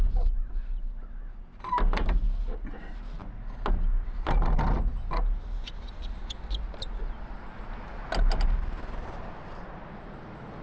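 Aluminium-framed solar panel knocking and scraping against a metal roof rack as it is lowered and slid into place: a few sharp clunks, and a stretch of scraping in the second half.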